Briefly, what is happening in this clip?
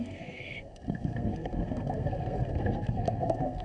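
A scuba diver's breathing through a regulator, heard underwater and muffled.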